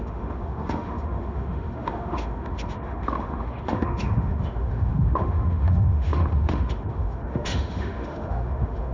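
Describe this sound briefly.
Tennis ball being served and rallied.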